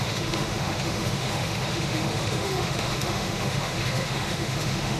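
Beaten egg poured in a thin stream into a wok of hot sweet-and-sour sauce while a wooden spatula stirs it, making a steady pouring and wet stirring noise.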